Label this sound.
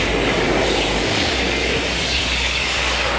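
freight train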